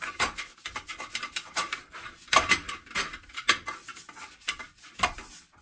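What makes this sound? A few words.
toilet brush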